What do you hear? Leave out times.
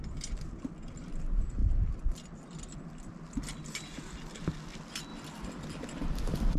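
Irregular rustling, clicking and metallic clinking as trapping gear is handled and moved about.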